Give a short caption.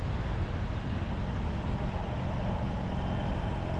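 Harley-Davidson Sportster SuperLow 883's air-cooled V-twin running through its stock exhaust while the bike is ridden. It holds a steady pace, with no sharp revs or shifts standing out.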